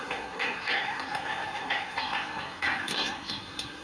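Percussion instrument struck repeatedly in an uneven pattern, about two or three hits a second, each hit ringing with a pitched, metallic tone; one low note keeps sounding under the strikes.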